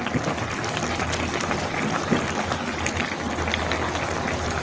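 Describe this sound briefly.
Cap cay broth simmering in an aluminium wok over a gas burner, a steady bubbling hiss.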